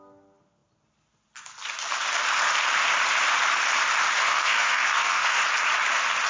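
The last chord of a grand piano fading away, a brief silence, then an audience breaking into applause about one and a half seconds in and clapping steadily.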